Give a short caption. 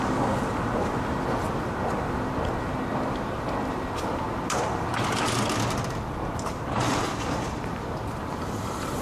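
Steady low rumble of a metro station hall.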